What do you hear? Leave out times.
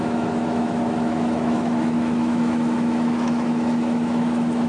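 Chojnicka 130 log-rounding machine running empty on its electric motor: a loud, steady hum with a strong low tone.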